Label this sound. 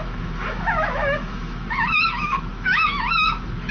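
puppy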